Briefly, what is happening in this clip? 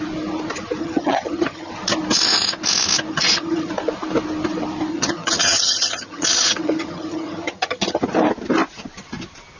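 MIG welder stitch-welding steel radiator support brackets.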